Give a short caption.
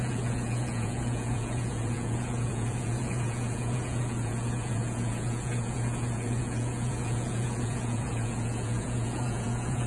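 Aquarium pumps and filtration equipment running: a steady low hum with a fainter higher overtone over a constant hiss.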